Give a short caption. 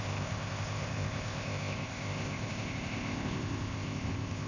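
Honda CB1100's air-cooled inline-four idling steadily through an aftermarket Moriwaki muffler.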